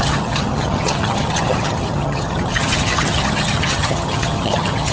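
Wet splashing and squelching of a dog rolling and thrashing in a muddy puddle, with many small crackles and clicks.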